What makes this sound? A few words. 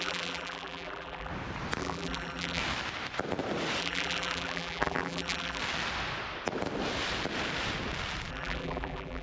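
firework battery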